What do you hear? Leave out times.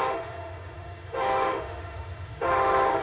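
Amtrak Auto Train's GE P42DC Genesis locomotives sounding their horn for grade crossings in a run of long and short blasts.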